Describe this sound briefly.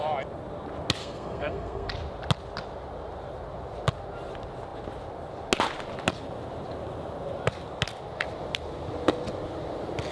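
Volleyball being knocked back and forth in a beach volleyball rally.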